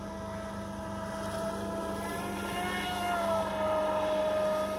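Electric RC speedboat on a 4-cell battery running at speed: a steady motor whine whose pitch wavers slightly as it turns, growing louder about halfway through as the boat passes close.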